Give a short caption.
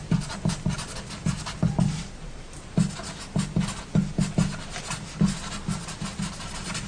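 Marker pen scratching across a photograph on a tabletop in short, irregular strokes: an autograph being signed.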